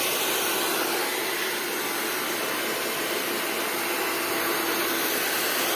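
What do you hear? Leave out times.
Household hair dryer running steadily, its air blown into the exposed indoor coil of a split air conditioner to clear out dust.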